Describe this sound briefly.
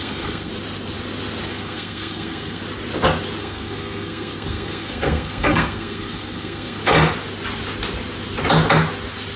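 Sporadic light knocks and clatters of kitchen items being picked up and set down on a countertop, with some rubbing from wiping.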